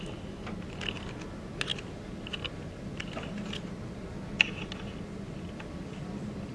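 Irregular light clicks and taps, about a dozen of them with the sharpest about two-thirds of the way in, over a steady low hum.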